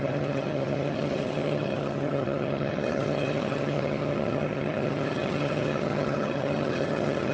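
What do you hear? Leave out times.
Fordson Major tractor engine running steadily under load as it pulls a plough, growing gradually louder as the tractor comes closer.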